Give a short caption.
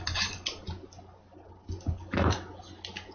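Scattered light clicks and taps of fingers pressing a MacBook Pro Retina's battery cells down into its aluminium case.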